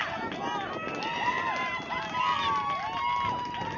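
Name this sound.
baseball bat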